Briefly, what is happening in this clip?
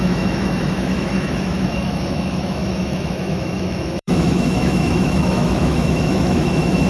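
Loud steady engine rumble with a faint high whine.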